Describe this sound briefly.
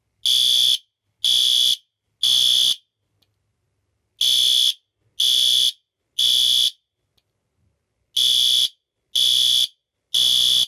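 System Sensor P2R horn strobe sounding its horn in the temporal-3 pattern: three loud, high beeps.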